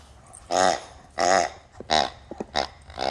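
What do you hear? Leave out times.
A rubber squeaky toy squeaking again and again as a dog chews on it, a string of short squeals at uneven intervals.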